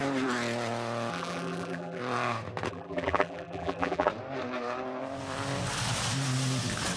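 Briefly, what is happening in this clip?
Several rally cars pass in turn at full speed. Each engine revs high and drops back through quick gear changes, and the sound shifts abruptly a few times as one car gives way to the next.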